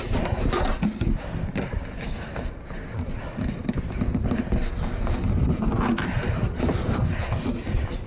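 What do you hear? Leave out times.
Handling noise: a hand and clothing rubbing, scraping and knocking against a chest-mounted action camera and its mount, with a low rumble and irregular clicks.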